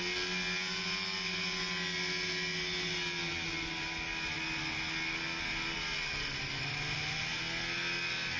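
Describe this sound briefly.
Snowmobile engine running at a steady cruising pace under a steady hiss.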